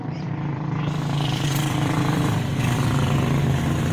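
A motor vehicle engine running with a steady low drone, growing louder over the first second or so.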